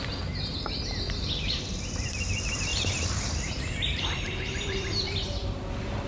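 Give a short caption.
Several woodland songbirds singing, a mix of short chirps and repeated trills, over a steady low background rumble.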